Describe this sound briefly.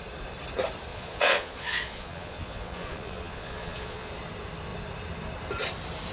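Burger patties frying on a flat-top griddle with a steady sizzle.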